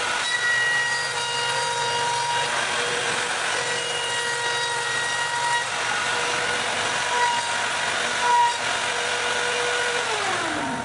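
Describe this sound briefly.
Home-built CNC router's spindle running with a steady high whine as its router bit cuts the bevel pass into a masonite sheet, with shorter, higher whines coming and going as the machine's axes move.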